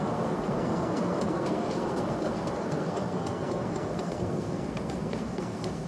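A 7¼-inch gauge ride-on miniature railway train rolling past: a steady rumble of wagon wheels on the rails with light clicks over the rail joints, easing slightly as the wagons move away.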